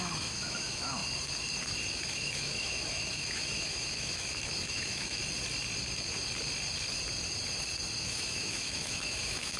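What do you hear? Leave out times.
A steady, high-pitched chorus of night insects singing in several even bands.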